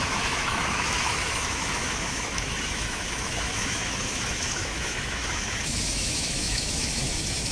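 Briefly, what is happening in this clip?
Masala-battered fish and fish roe pieces deep-frying in hot oil in a large iron kadai.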